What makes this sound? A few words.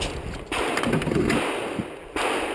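pistol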